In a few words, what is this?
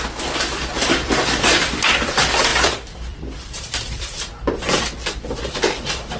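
plastic wrap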